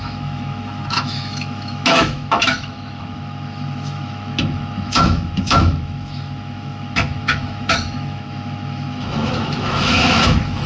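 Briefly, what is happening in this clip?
A mallet tapping a steel workpiece down onto parallel strips in a machine vise to seat it: a string of sharp, irregular knocks, over the steady hum of the CNC milling machine.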